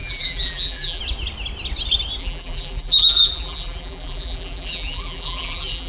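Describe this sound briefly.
Small garden songbirds singing.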